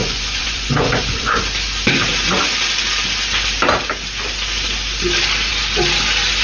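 Food sizzling steadily in a frying pan on a gas hob, with three sharp knocks and clinks of kitchen utensils about a half, one and a half and three and a half seconds in.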